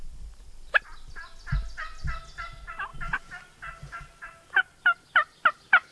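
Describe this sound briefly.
A long series of turkey calls: a rapid, jumbled string of notes.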